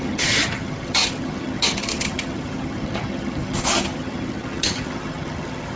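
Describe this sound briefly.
Short rasping zips and sharp clicks from a plastic cable tie being worked tight around a bundle of white PTFE filament tubes, with the tubes rustling between them.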